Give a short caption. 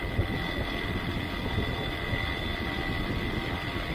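Microlight trike's engine and pusher propeller running steadily while the trike rolls across grass, with a rough low rumble underneath.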